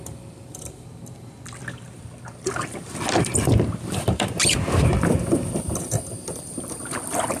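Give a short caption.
Kayak paddle strokes.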